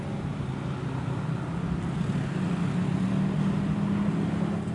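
Low, steady rumble of a twin-engine jet airliner's engines on landing approach, growing slightly louder as it comes nearer.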